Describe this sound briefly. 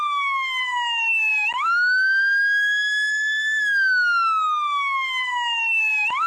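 Wail siren of a Brazilian SAMU motorcycle ambulance, in an even, repeating cycle: the pitch jumps up quickly, rises a little further.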